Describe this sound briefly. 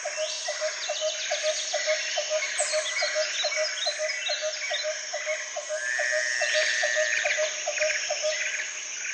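Forest ambience: many birds chirping and whistling over a steady high insect drone.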